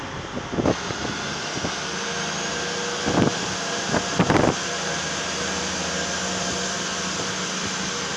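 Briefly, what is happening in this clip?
Diesel multiple-unit train running past along the far platform track.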